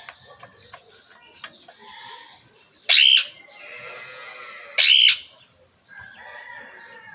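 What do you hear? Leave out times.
Caged green parrots giving short, harsh, high-pitched screeching calls, seven in all at irregular intervals, with fainter chatter between them.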